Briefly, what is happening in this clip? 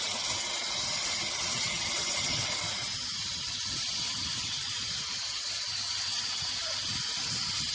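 A bottle-processing production line running with a steady hiss.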